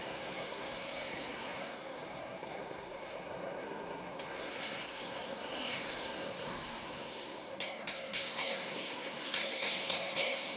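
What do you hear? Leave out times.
A water-cooled grinding wheel turns with a steady hum while a steel knife blade is pressed against it, giving a wet, rasping grind.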